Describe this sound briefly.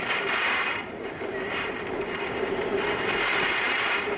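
Typhoon wind and driving rain, gusting hard and easing off in waves, with a dense crackle running through the noise.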